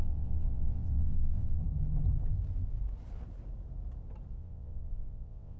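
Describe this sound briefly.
Low, steady cabin rumble of a Mercedes-Benz S580 driving: road and drivetrain noise heard from inside the car.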